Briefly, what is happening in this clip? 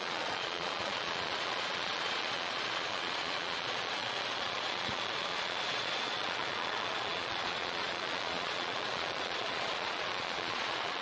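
Wind noise rushing over the microphone of a riding motorcycle, with the Yamaha MT-09 Tracer's three-cylinder engine running underneath.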